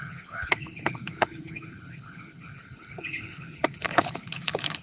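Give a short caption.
Birds calling in quick runs of repeated chirps, over a steady high-pitched drone.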